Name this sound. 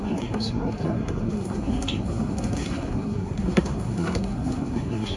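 chicken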